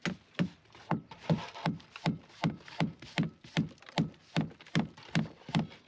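Steady hammer blows, about twenty strikes at close to three a second, knocking at boat fittings to drive them loose.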